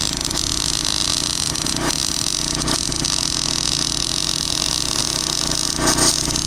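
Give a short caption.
Wire-feed welder arc running steadily while a joint on a steel pipe fence panel is welded.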